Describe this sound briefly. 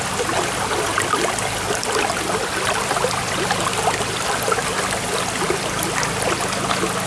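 Steady babbling of running water, like a small stream, with a fine continuous trickling and gurgling texture.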